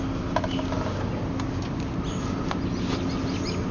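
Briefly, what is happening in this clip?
Small birds chirping now and then over a steady low mechanical hum, with a few faint clicks.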